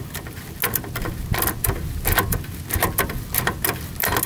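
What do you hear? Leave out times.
Wrench working the transmission cooler line fittings at the bottom of the radiator: irregular metallic clicks and clinks, with low rumbling handling noise.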